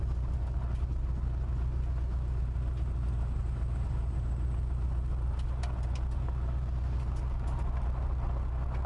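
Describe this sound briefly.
Car driving on a gravel road, heard from inside the cabin: a steady low drone of engine and tyres with the rumble of gravel underneath and a few faint ticks.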